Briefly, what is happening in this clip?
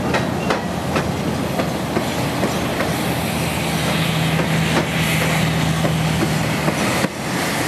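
Freight cars of a passing train rolling by: a steady rumble of steel wheels with repeated clicks as they cross rail joints.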